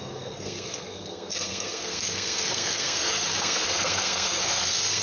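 Rolled bhatura dough slid into hot oil in a kadai: about one and a half seconds in it starts to sizzle, and the frying hiss builds steadily as it cooks.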